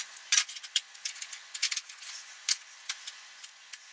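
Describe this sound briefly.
Hands refitting a scooter's plastic tail panel, metal rear rack and fittings: a steady run of small clicks, knocks, rattles and scraping of plastic and metal parts.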